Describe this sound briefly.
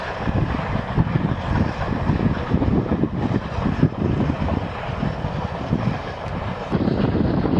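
Steam locomotive No. 6046, a USATC S160 2-8-0, working a passenger train past at a distance, its exhaust mixed with wind buffeting the microphone.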